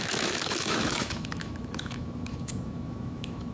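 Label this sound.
plastic wrapper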